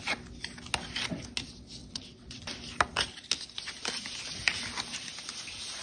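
Trading cards being handled, shuffled in the hand and set down on a table mat: faint, irregular taps, flicks and brief sliding rustles of card stock.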